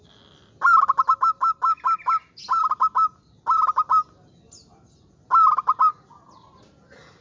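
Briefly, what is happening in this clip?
Zebra dove (perkutut) calling.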